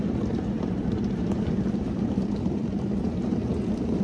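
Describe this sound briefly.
Steady rain falling on a car's windshield and roof, heard from inside the car: an even, dull rush with scattered sharper taps of individual drops.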